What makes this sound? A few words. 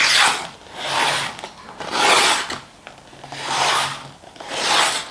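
rotary cutter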